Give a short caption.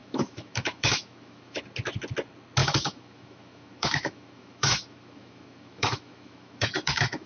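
Computer keyboard keystrokes in irregular short runs and single presses with brief pauses, as an IP address is typed in.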